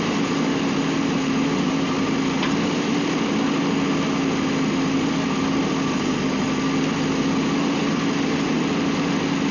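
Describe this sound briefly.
JCB backhoe loader's diesel engine running steadily as its backhoe arm digs, a constant drone with small dips in pitch now and then.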